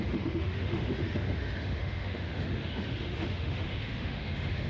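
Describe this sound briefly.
EMD SD60E diesel locomotive of a freight train rolling past close by, its engine running and its wheels clicking over the rails in a steady loud rumble.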